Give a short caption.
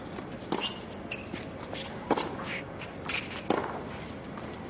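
Tennis rally on a hard court.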